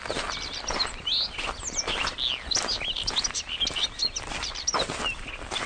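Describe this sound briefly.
Small birds chirping busily, with footsteps of someone walking on a paved lane underneath.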